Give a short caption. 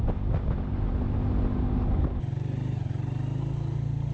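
Motorcycle ridden at road speed with heavy wind buffeting on the microphone.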